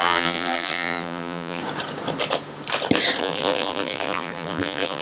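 Whole nutmeg grated on a small metal hand grater: quick rasping scrapes, several a second, starting about one and a half seconds in after a brief rustle.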